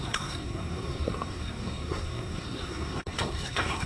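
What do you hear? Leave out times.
Chickens clucking in the background, with a few sharp metallic clicks and knocks of utensils against a pot scattered through.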